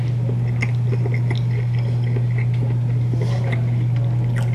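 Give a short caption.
A mouthful of sausage, egg and cheese English muffin being chewed, with many small wet clicks and crackles, over a steady low hum.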